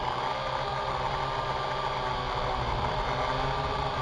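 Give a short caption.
Syma X8HG quadcopter's four motors and propellers running in flight, a steady whine that wavers slightly in pitch, heard close up through the drone's own onboard camera.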